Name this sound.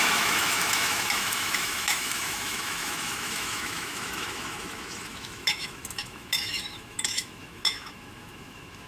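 frying food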